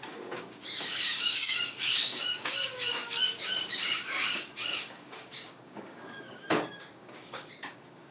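Cape parrot giving a rapid series of loud, harsh squawks for about four seconds, roughly three a second, while being held. A few sharp knocks follow.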